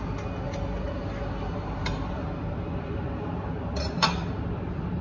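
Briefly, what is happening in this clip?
A table knife scooping avocado out of its skin and spreading it on sourdough toast: light scrapes and clicks.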